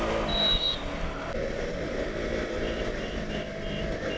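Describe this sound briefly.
Sport motorcycle engine at speed, its pitch climbing and dropping again and again as the rider opens the throttle, shifts and eases off, with wind noise over the microphone.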